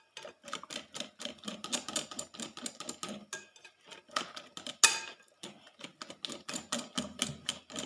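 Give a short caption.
Wire balloon whisk beating thin cake batter in a glass bowl.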